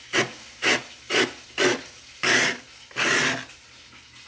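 Frost being scraped off the inside wall of a freezer with a flat scraper: four quick strokes about half a second apart, then two longer strokes.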